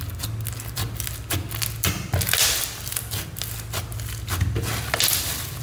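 Foam-bead slime (floam) being squeezed and kneaded by hand, giving a run of crackly, crinkling pops and sticky snaps as the beads are pressed together. Two louder pops stand out, one about two seconds in and one about four and a half seconds in.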